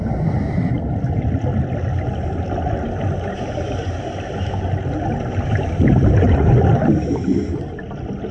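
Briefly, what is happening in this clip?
Scuba diving heard through an underwater camera: a muffled, steady rumble of regulator breathing and exhaled bubbles.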